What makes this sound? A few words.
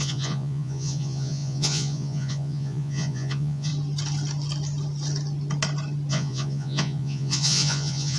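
plastic packet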